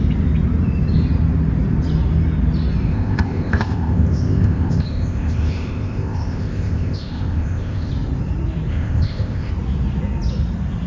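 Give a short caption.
Outdoor ambience: a steady low rumble with small birds chirping repeatedly throughout.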